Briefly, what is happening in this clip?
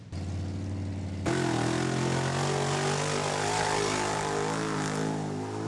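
Mud-bog race trucks' engines revving hard as they push through a mud pit, the pitch rising and falling.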